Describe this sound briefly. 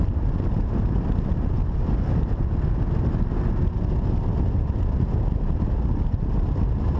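Open-top BMW convertible driving at road speed, heard from inside the cabin: a steady rush of wind, road and engine noise.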